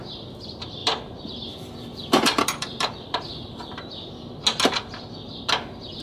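Steel open-end spanner clinking against the nuts of a front strut's top mount as they are worked tight a bit at a time: irregular sharp metallic clicks, with a quick cluster about two and a half seconds in and another about four and a half seconds in.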